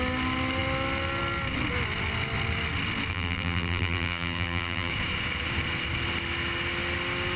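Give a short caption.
Ferrari F355 Challenge's V8 engine under hard acceleration.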